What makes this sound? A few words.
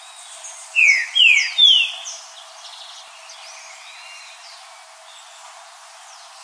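bird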